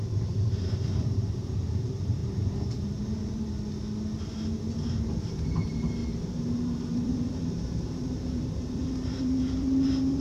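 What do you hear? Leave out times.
NS ICMm (Koploper) electric multiple unit running, heard from inside the carriage: a steady low rumble of wheels on the track with a few short clicks over rail joints or points.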